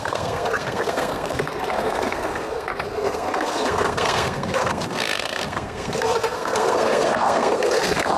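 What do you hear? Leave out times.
Skateboard wheels rolling and carving on a smooth concrete bowl: a continuous rolling rumble with scattered sharp clacks.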